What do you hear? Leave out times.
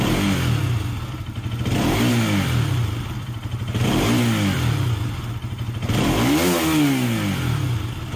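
Bajaj Pulsar NS200 BS6's 199.5 cc single-cylinder engine running through its exhaust.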